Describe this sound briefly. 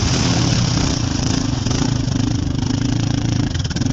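Yamaha Grizzly 700 ATV's single-cylinder four-stroke engine running and revving off-road as the quad works through a muddy rut, its pitch rising and falling with the throttle.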